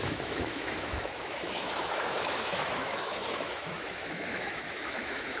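River water flowing, a steady rushing.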